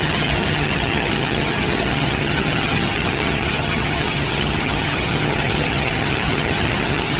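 Floodwater rushing steadily down a swollen river in torrent, a continuous even noise of churning water.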